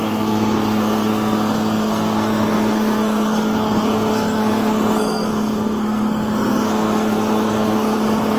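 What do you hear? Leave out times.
Asphalt cold planer's diesel engine running steadily, a constant deep hum.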